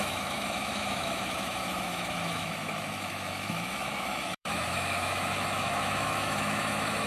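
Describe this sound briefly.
Sonalika diesel tractor engines running hard while pulling a mud-stuck loaded trolley.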